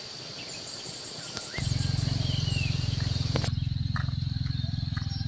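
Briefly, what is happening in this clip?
Rural outdoor ambience.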